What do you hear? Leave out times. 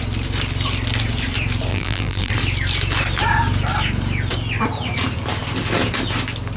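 Dried corn kernels clicking and pattering into a woven bamboo basket as cobs are shelled by hand, with a chicken calling a few times in the background.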